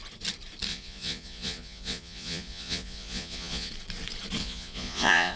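Kitchen knife sawing back and forth through a frozen block of chili con carne on a plastic chopping board: quick, evenly repeated scraping strokes, with one louder stroke near the end.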